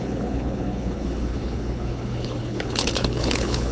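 Plastic fish-shipping bags crinkling and rustling as they are handled, in a short burst about three seconds in, over a steady low background hum.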